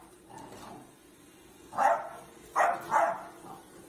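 Puppy barking: one bark right at the start, then three more in quick succession about two seconds in.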